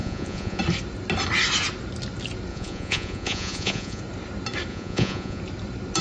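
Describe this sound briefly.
A slotted spatula stirring and scraping ground beef and diced tomatoes in a skillet, with scattered taps against the pan, over the faint sizzle of the taco meat simmering.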